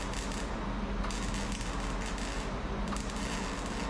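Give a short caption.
MIG welder crackling as a bead is run along a car's rocker panel seam, with a few brief breaks where the trigger is let off. A steady low hum runs underneath.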